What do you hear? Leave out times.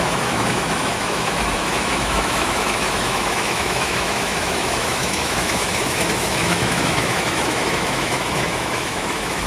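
Toy electric trains running on three-rail O gauge metal track: a steady rolling rumble and clatter of wheels on the rails.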